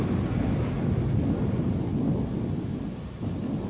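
A deep, continuous rumble like rolling thunder, with no clear notes, dipping briefly a little after three seconds in.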